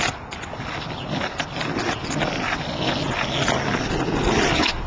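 Skateboard sounds: scattered knocks of the board, a rolling noise that grows louder over the last couple of seconds, and a loud sharp crack near the end.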